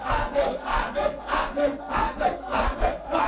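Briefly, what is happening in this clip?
A man's voice in loud, rapid fervent prayer.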